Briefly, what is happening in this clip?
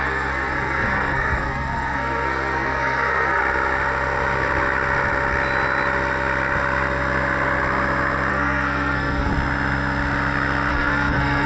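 Align T-Rex 700 radio-controlled helicopter flying, a steady drone of rotor and drive whose pitch slowly rises and falls as it moves about the sky.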